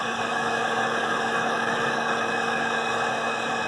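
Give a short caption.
Electric heat gun running: its fan blows with a steady hiss and hum.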